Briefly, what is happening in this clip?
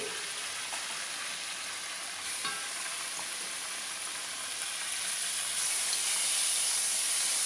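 Tomato, onion and spice masala sizzling in a pot with its lid off, stirred and scraped now and then with a wooden spoon.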